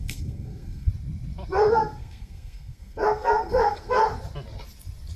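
A dog barking: one bark about one and a half seconds in, then four quick barks a second later, over a steady low rumble.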